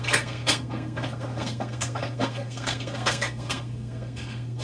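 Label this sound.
clicks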